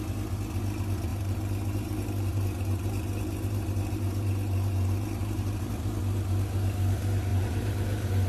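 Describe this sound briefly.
Porsche 911's air-cooled 3.6-litre flat-six idling steadily, heard up close at the open engine bay.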